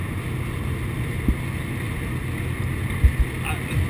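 Steady low road and engine rumble inside an older Mercedes-Benz car cruising at highway speed, with a couple of brief low thumps.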